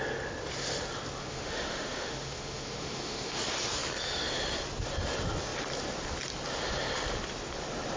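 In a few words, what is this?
ambience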